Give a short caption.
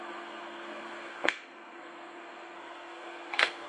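A metal spoon clinking against a ceramic bowl while fish sauce is poured and stirred.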